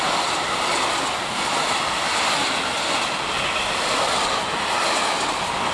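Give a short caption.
Long freight train of high-sided open wagons approaching and passing close by.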